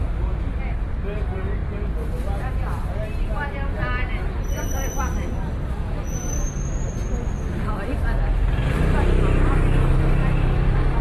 中山區, Taipei City - Soundwalk
Walking in the small streets, Through different streets, Binaural recordings, Zoom H4n+ Soundman OKM II